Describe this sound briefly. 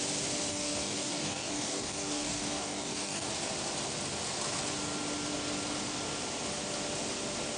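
Plastic film washing and recycling line running: a loud, steady rush of air and plastic flakes through the stainless drying pipes, over the hum of the line's motors and blowers. A few steady hum tones come and go.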